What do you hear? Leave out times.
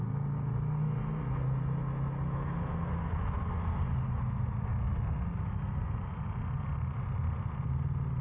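Yamaha Aerox 155 scooter's single-cylinder engine running under way, its note rising and falling with the throttle, over tyre and traffic noise.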